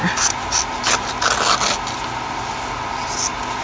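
Fabric scissors cutting through an old pillowcase: several short snips with cloth rustling in the first two seconds, and one more near the end.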